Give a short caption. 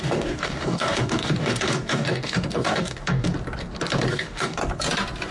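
Hands taking apart an old electrocardiogram machine, pulling out wiring, tubing and plastic and metal parts.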